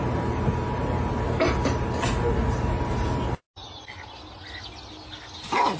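Steady room hum with a couple of faint short sounds. After a cut, a dog gives one loud, short yelp about five and a half seconds in, falling quickly in pitch.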